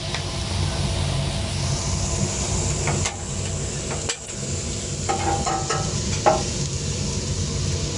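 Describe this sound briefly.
Skewered squid and mushrooms sizzling on a hot flat-top griddle.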